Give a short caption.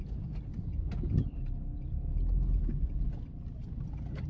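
The Nissan March's small four-cylinder engine running, heard from inside the cabin as a steady low rumble.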